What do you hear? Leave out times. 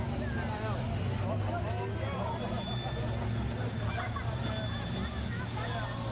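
School bus engines running hard as the buses drive and crash in a demolition derby, under a constant din of crowd voices.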